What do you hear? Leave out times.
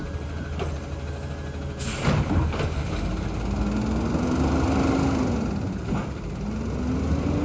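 Automated side-loader garbage truck running, with repeated knocks and clanks from its body and arm.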